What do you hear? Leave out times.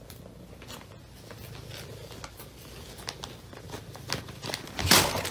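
Plastic bag crinkling and rustling as a cat noses into it: scattered short crackles.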